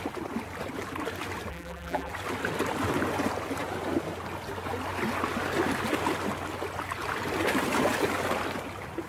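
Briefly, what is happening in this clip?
Ocean surf.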